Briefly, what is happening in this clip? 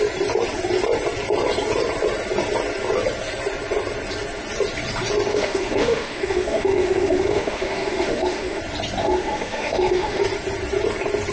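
Bathroom tap running steadily into a sink, the water splashing and gurgling as it hits the basin.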